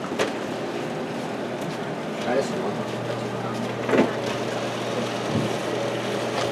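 Food dehydrator's fan running, a steady even noise with a low hum that comes up about two and a half seconds in as the unit is opened and its trays reached, under camera handling noise.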